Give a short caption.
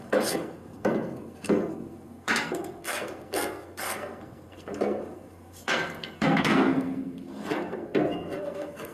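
Ratchet wrench clicking in short strokes as it backs out a tailgate cable bolt, with metal clinks and knocks of the bolt and tailgate parts being handled.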